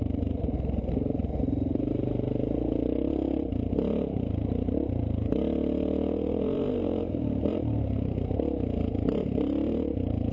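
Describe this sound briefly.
Dirt bike engine running close by, its pitch rising and falling with the throttle, with clatter from the bike over rough ground.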